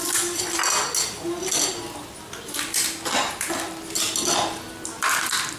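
Plates and dishes clinking and clattering in a string of short, irregular clinks while food is eaten by hand from them, the loudest near the end.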